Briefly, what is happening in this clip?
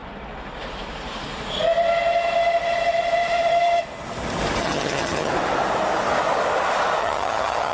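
Steam locomotive approaching without stopping.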